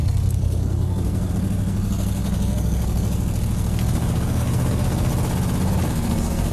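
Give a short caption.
A 1979 Jeep J10's AMC 360 V8 running through dual straight pipes, heard from inside the cab while driving.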